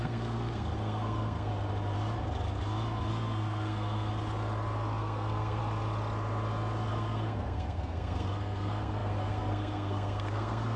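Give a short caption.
Snowmobile engine running at speed, heard from on board the moving machine.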